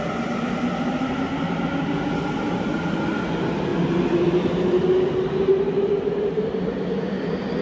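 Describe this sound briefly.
Tokyo Metro Namboku Line subway train departing from an underground platform.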